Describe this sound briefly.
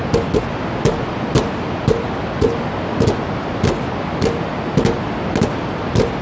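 Nunchaku drumming on plastic buckets.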